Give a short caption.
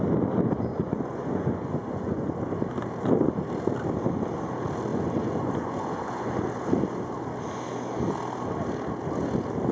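Cessna Caravan single-engine turboprop landing and rolling out on grass, its engine a steady drone under a rough, noisy rush.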